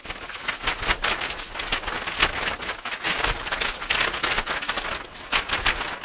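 Quick, irregular rustling and crackling noises, with a faint low rumble underneath.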